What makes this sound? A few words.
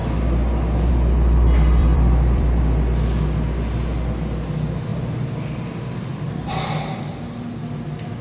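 rumble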